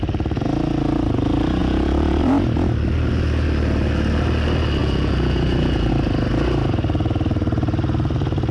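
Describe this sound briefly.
Dirt bike engine running close to the microphone while riding, loud and continuous, the revs rising and falling with the throttle, with the bike's parts clattering over rough ground.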